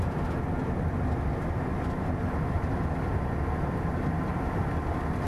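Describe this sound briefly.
A road vehicle driving down a mountain road: a steady, deep drone of engine and tyre noise, unchanging throughout.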